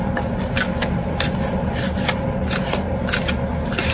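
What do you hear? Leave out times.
A deck of oracle cards being shuffled by hand.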